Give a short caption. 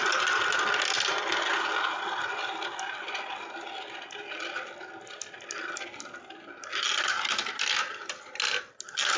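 Marbles rolling around the plastic funnel bowls of a toy marble run, a steady rolling rattle with a ringing hum and sharp clicks as they knock together and drop through the chutes.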